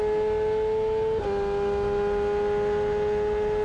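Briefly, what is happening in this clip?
2010 Suzuki GSX-R1000's inline-four running through dual Akrapovic mufflers under way, heard right behind the tailpipes.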